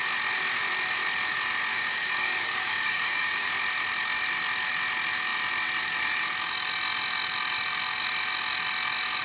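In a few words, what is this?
milling machine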